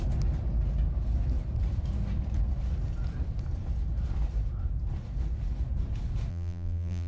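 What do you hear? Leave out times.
A city bus in motion, heard from inside: steady engine and road rumble.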